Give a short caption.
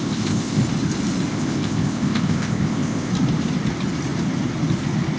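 Miniature railway train, a locomotive hauling passenger-laden ride-on carriages, running past on the track.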